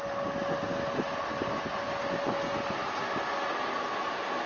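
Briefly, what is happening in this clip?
Passenger train hauled by a diesel locomotive rolling past the platform.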